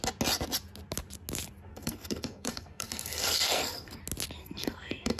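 Long acrylic fingernails tapping fast and irregularly on a ridged hard surface: a dense run of sharp clicks. Hissing, scratchy rushes come at the start, about three and a half seconds in, and at the end.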